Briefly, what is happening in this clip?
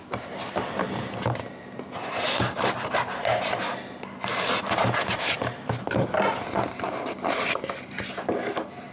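A sealed 2011-12 Panini Dominion hockey-card box being opened by hand: its wrapping and packaging crinkle and tear in irregular bursts with short pauses.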